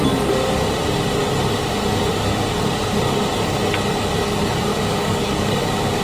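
Steady, even fan-like background noise in a kitchen, with one faint tap about four seconds in.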